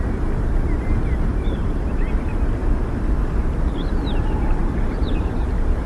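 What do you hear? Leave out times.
Steady low outdoor rumble, with a few faint short high chirps scattered through it.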